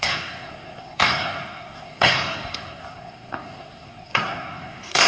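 Metal potato masher striking the bottom of a stainless steel frying pan as boiled potatoes are mashed: sharp clanks about once a second, each ringing briefly, with two in quick succession near the end.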